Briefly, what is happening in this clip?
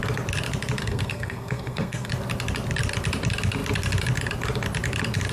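Fast, continuous typing on a custom mechanical keyboard: lubed, filmed Gateron Ink Black linear switches in a full brass plate, struck through cherry-profile keycaps.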